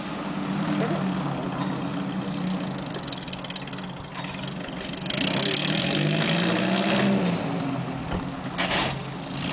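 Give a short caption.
1930 MG M-Type Double Twelve's small overhead-cam four-cylinder engine accelerating on the move.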